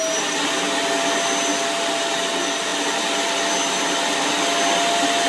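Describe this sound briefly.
Vacuum cleaner running steadily with a constant whine over the rush of suction, its hose nozzle drawn over a cat's long fur.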